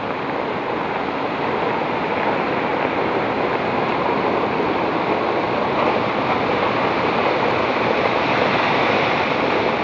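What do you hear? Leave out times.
Sea waves surging and breaking against shoreline rocks.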